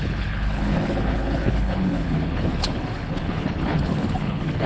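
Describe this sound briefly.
Small outboard motor on an inflatable dinghy running, its pitch rising and falling, with wind rumbling on the microphone.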